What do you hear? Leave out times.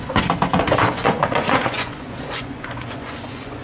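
A knife knocking and scraping on a plastic cutting board as it is handled.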